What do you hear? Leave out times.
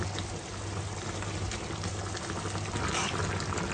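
Adobo sauce simmering and bubbling in a frying pan as a wooden spoon stirs the squid and string beans.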